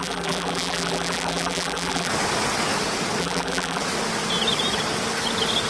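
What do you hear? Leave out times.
Waterfall rushing steadily, with a faint steady hum underneath.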